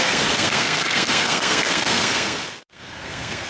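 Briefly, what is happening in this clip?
Water splashing and sloshing as a hand washes cut moringa drumstick pods in a metal bowl, with many small knocks of the pieces against the bowl and a steady stretch of trickling water.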